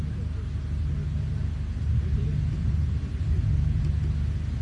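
Steady low rumble of background noise on the launch-pad audio, with nothing else standing out.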